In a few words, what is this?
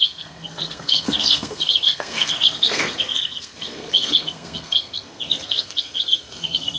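chicks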